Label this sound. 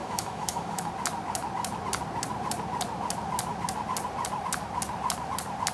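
skipping rope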